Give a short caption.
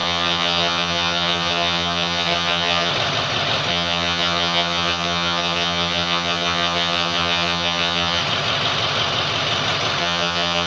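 Diesel-electric locomotive pulling a passenger train in and braking to a stop.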